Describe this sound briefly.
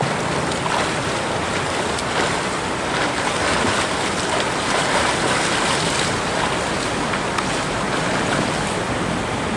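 A swimmer splashing through river water.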